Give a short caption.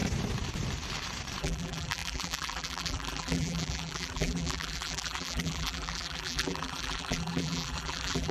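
Kerala temple fireworks (vedikkettu) going off in a dense, continuous barrage of crackling firecracker pops.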